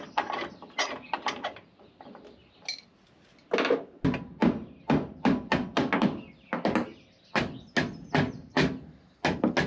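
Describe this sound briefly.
Hand wrench working bolts on a galvanized steel boat-trailer winch stand: quick runs of ratchet clicks and metal knocks, stopping and starting as the wrench is reset.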